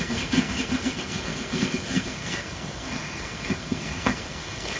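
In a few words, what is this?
pencil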